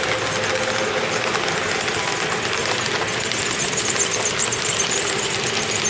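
HO-scale model freight train running along the track: a steady rattle of the wheels with rapid, irregular clicking.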